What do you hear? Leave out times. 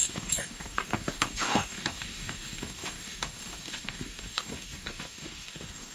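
Cattle mooing in a wooden corral.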